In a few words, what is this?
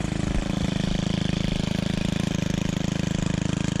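edger engine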